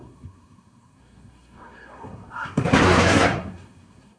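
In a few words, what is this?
door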